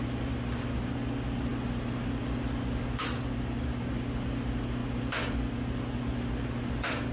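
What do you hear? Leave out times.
Side cutters snipping off protruding studs one at a time.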